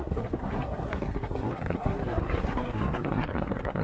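Wind buffeting the microphone of a moving motorcycle, over a steady low rumble from the bike and its tyres on a rough road.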